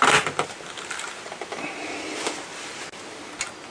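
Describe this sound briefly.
Small plastic clicks and knocks of a computer power supply's cable connector being pushed into a motherboard's power socket.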